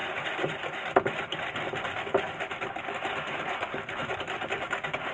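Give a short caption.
Wire balloon whisk beaten fast in a glass bowl through a butter, sugar and egg mixture.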